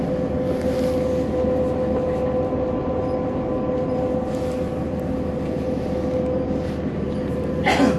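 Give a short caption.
Passenger train running at speed, heard from inside the carriage: steady rumble with a constant whine.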